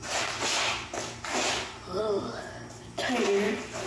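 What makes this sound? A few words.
duct tape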